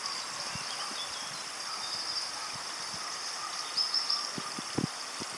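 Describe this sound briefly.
Water trickling and splashing steadily into a garden fish pond.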